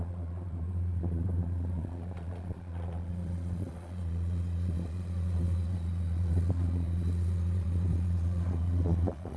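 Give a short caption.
Komatsu PC210 hydraulic excavator's diesel engine running under working load, its pitch stepping up and down as the boom and bucket move. Scattered sharp knocks and clanks sound over it, a dozen or so in all.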